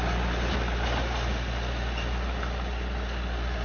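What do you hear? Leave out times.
Heavy diesel engine of earthmoving machinery running steadily, a loud, continuous low drone.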